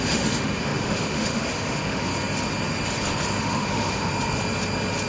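Steady running noise of a Hokuriku Shinkansen train at high speed, heard from inside the passenger cabin: an even low rumble and rush.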